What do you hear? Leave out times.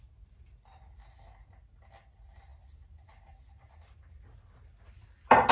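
A jar candle being lit and handled: faint rubs and small clicks over a low room hum.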